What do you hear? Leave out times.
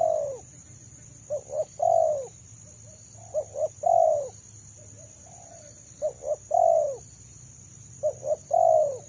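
Spotted dove (tekukur) cooing.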